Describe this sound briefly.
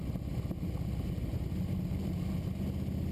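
Motorcycle engine running while riding, with steady wind rush.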